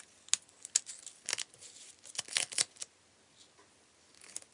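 A paper sticker being peeled off its translucent backing sheet and handled: short crackling paper rustles in irregular bursts, quieter for about a second and a half after the three-second mark, then a few more near the end.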